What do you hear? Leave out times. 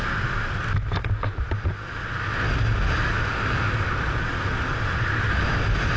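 Wind rushing over a helmet-mounted camera's microphone during parachute canopy flight.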